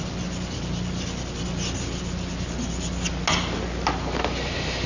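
Chalk scratching faintly across a blackboard as a word is written, followed by a sharp tap about three and a half seconds in and two fainter ticks just after.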